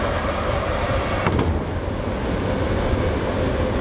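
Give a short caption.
Mercedes-Benz Actros 510 truck's diesel engine running steadily while the hydraulics raise the tipping trailer's body to dump sawdust.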